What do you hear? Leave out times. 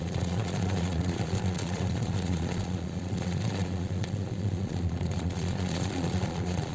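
Steady in-cabin sound of a car driving in heavy rain: a low engine and road rumble with rain hitting the windshield and roof and tyres hissing on the wet road.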